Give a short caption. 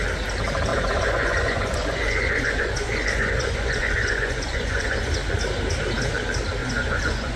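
A chorus of native frogs calling at their breeding site.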